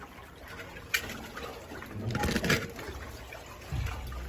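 Shallow stream water splashing and trickling in a narrow pipe as a person crawls through it on hands and knees, with a few sharp knocks and scrapes about a second in, around halfway, and a low thump near the end.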